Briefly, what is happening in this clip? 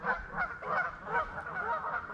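A steady chorus of goose-like honking calls.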